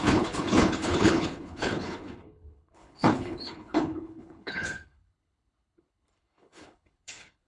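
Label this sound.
power hammer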